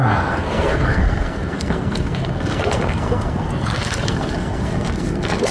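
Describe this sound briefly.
Cast net being hauled in through shallow river water by its hand line: water sloshing and dripping off the mesh over a steady low rush of wind on the microphone. A few short falling tones cut in.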